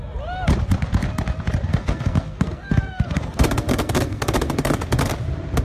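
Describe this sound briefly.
Large fireworks fireball display going off: a couple of sharp reports.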